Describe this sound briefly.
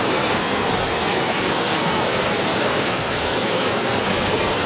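Waterfall plunging into a rock pool.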